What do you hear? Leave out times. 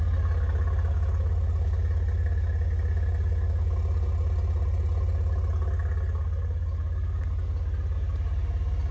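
Vortech-supercharged 3.8-litre V6 of a 2008 Jeep Wrangler Unlimited idling steadily.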